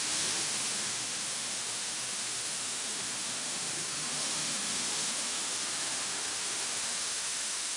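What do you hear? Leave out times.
Washworld Profile MAX soft-touch car wash at work.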